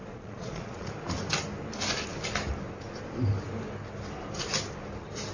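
Thin plastic bag crinkling in short, irregular crackles as a kitten paws at it, with a cluster of crinkles about one and a half seconds in.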